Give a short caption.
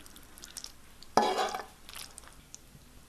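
Saucy jjapaguri noodles and beef cubes being lifted and stirred with a utensil: a few short rustling bursts.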